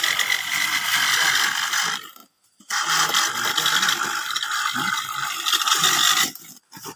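Plywood profile template scraped along wet mortar to shape a moulding: a rough, grating scrape in two long strokes, with a short break about two seconds in, stopping shortly before the end.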